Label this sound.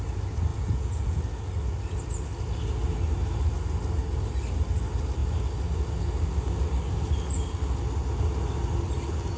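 diesel locomotive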